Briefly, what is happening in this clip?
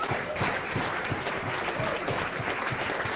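Audience in a lecture hall applauding steadily, many hands clapping at once.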